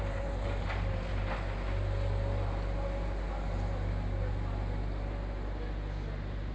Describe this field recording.
Road Construction, Traffic Sound, Binaural recordings, Sony PCM D50